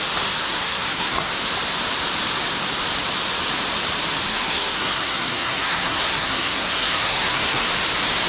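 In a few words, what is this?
waterfall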